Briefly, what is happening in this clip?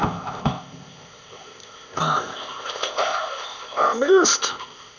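A man's wordless grunts and excited shouts while he fights a hooked fish at the side of the boat.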